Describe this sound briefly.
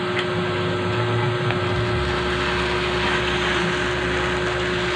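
A steady hum throughout, with faint scraping as a stainless-steel ice cream scoop is dragged through firm frozen homemade ice cream in a plastic tub.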